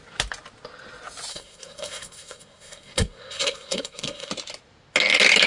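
Banknotes being handled and tucked into plastic binder pockets: faint paper rustling with a few light clicks. Near the end comes a sudden, louder clatter of dice being rolled.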